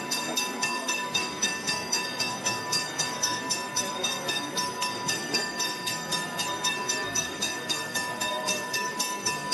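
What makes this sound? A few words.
crossing bell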